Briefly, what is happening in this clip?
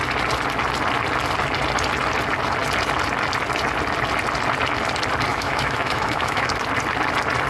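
A pot of dinengdeng vegetable broth at a rolling boil, bubbling steadily.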